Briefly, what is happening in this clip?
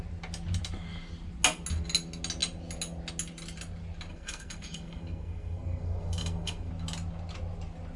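Socket ratchet clicking in quick runs while bolts on a motorbike engine are turned, with scattered sharp metal tool clinks.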